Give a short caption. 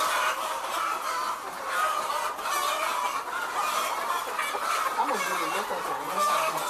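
A large flock of caged brown laying hens clucking, many calls overlapping at a steady level.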